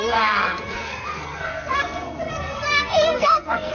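Children's voices in a play area: chatter and calls, with one loud high child's cry sliding up and down about three seconds in.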